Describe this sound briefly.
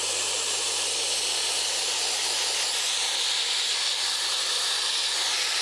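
Soda-blasting gun hissing loudly as it blasts a Weber 40 DCOE carburettor body with air and baking-soda media.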